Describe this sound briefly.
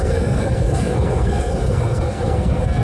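350 kW industrial wood-pellet burner firing into open air: a steady, heavy low rumble of the flame over the drone of its combustion air fan.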